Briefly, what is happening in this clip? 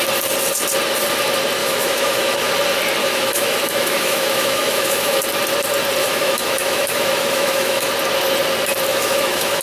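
Sped-up kitchen audio from a commercial flat-top griddle: the ventilation hum is raised to a steady high tone over sizzling pancakes and bacon. Quick spatula clicks and scrapes are heard throughout.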